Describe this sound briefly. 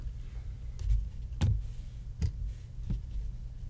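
Trading cards being handled on a table.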